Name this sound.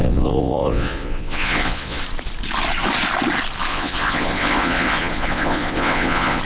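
concrete tamping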